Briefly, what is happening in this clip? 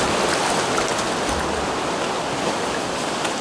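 Steady wash of sea waves and wind, fading out slowly.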